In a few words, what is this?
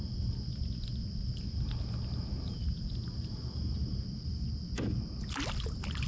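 kayak water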